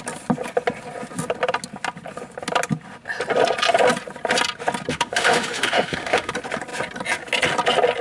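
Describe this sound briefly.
Plastic parts and the sheathed Bowden tube being handled and pushed into place inside a Tiko 3D printer's enclosure.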